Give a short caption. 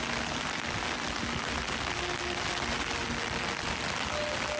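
Steady patter of light rain, a soft even hiss made of many tiny drop ticks.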